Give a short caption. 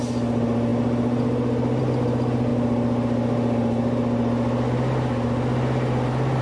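Nissan V8 engine of an overloaded 6x6 logging truck running steadily under load.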